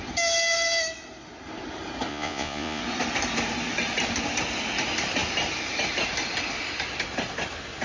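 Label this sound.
train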